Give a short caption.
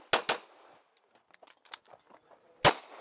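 Pistol shots fired mostly in quick pairs and short strings.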